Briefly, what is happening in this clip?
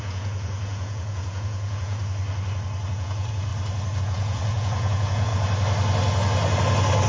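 Diesel locomotive of a passenger train running with a steady low drone that grows louder as the train approaches.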